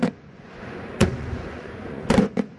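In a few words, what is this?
fireworks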